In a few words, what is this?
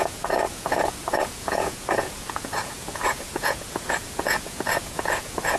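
knife on wood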